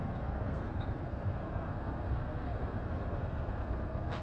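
Heavy truck tractor units' diesel engines running steadily as the trucks drive past slowly in a line, with a brief hiss near the end.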